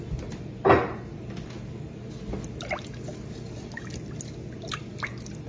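Wooden spatula stirring soup broth in an enameled pot: small sloshes and drips of liquid, with one louder slosh about half a second in, over a steady low hum.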